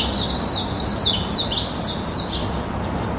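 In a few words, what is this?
bird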